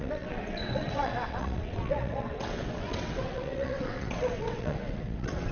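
Badminton rackets striking a shuttlecock in a rally: four sharp cracks, starting a little over two seconds in and coming every half second to a second, over a steady background of voices in a gym hall.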